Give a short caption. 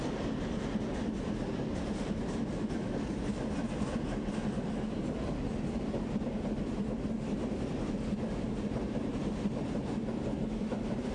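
An electric multiple unit rolls past with a few steady tones over its rail noise.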